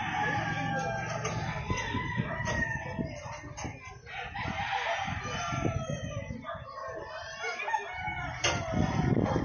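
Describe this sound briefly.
A rooster crowing in the background.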